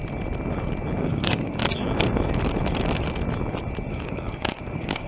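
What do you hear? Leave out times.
An amateur radio transceiver's speaker receiving on HF, with garbled sideband voices and keyed Morse code tones, heard over the bicycle's riding noise.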